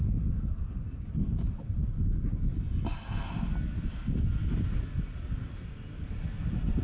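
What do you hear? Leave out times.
Hands working among engine-bay hoses.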